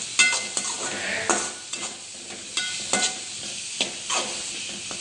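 Chopped onions and curry leaves frying in hot sesame oil, sizzling steadily, while a spatula stirs them and scrapes across the pan in a few irregular sharp strokes.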